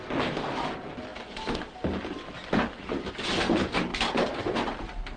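Hurried footsteps and a door as several men move quickly through a doorway, a run of short knocks and scuffs that is busiest about two and a half to four seconds in.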